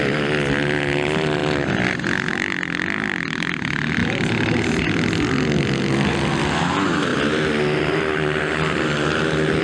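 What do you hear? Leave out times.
Several 230 cc motocross bikes racing past, their engines revving up and down over and over as the riders work the throttle through the track.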